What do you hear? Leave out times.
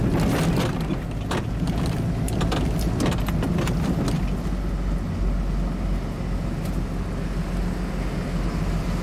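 Inside the cab of a 2007 Ford F650, its 5.9-liter diesel engine running steadily as the truck drives slowly, with clicks and rattles from the cab throughout. The Allison transmission is not upshifting and holds the truck in a low gear.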